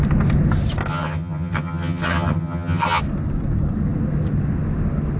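A few light metallic clicks and clinks of small hard objects being handled, bunched between about a half and two and a half seconds in, over a steady low hum and a constant high insect trill.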